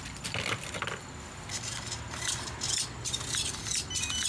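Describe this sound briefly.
Scattered light clicks and taps from hands handling a homemade RC truck chassis and its radio transmitter.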